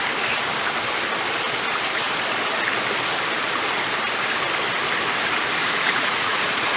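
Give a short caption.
Steady, even rushing of a small forest creek.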